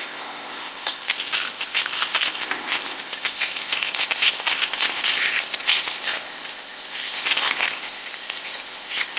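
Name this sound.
insects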